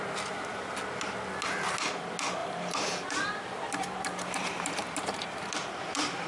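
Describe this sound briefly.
Hammer tapping small nails into a plywood bird feeder, fixing the decorative trim along its edge.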